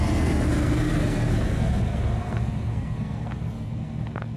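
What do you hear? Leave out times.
A car driving past on a road.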